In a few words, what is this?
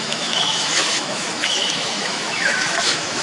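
forest ambience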